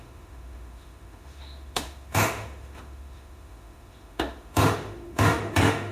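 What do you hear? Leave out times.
Hammer striking a steel punch on the bolt ends of a flexible coupling drive gear, staking the bolts and nuts as a safety lock: repeated sharp metallic blows, often in quick pairs, some with a short ring.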